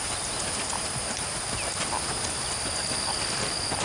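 Soft, uneven hoofbeats of a ridden horse on a sand arena, faint against a steady high insect drone.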